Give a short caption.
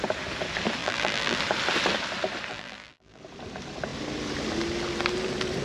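A motorhome driving slowly on a wet road: tyre hiss from the wet surface over a low engine note, with scattered ticks.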